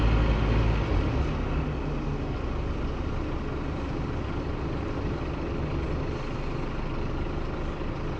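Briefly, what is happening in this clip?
Scania CN270UB city bus heard from inside the passenger cabin while driving: engine running with road and body noise.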